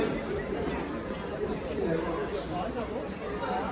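Background chatter of many people talking at once, a steady babble of overlapping voices with no single talker standing out.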